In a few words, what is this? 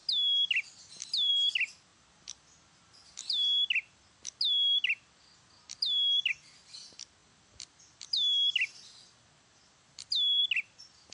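tailorbird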